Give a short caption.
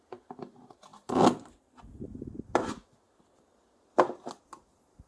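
Hard plastic knocks, clacks and rubbing from a plastic paint-bucket lid being handled while a plastic threaded pipe fitting is fitted into its centre hole.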